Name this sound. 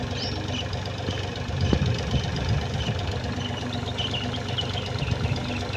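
tractor engine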